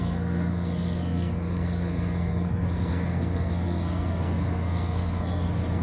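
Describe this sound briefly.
Steady low mechanical hum with a few faint steady tones in it.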